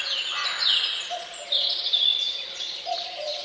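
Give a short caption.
A chorus of many small birds chirping and singing without a break: a dense run of short, high, downward-sliding whistles.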